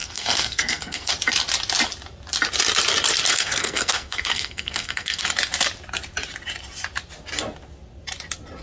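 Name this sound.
plastic bag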